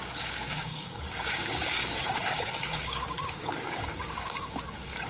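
Hands sloshing and squelching in shallow muddy water while groping for fish, with short high bird chirps recurring every second or so and a sharp click about four and a half seconds in.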